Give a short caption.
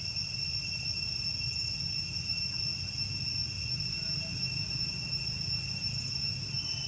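Steady, high-pitched insect drone, typical of cicadas, holding one pitch with no break, over a low background rumble.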